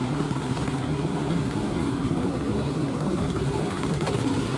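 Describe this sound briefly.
Outrigger fishing boat's engine running steadily as the boat moves through the surf, over the wash of waves.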